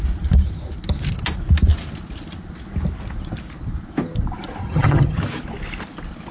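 Knocks and thumps in a small fishing boat while the longline is worked, over a low rumble. The loudest knock comes about half a second in, two more follow about a second later, and a longer thump comes past the middle.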